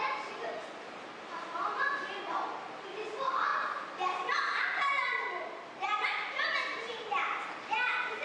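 Children's voices speaking and chattering.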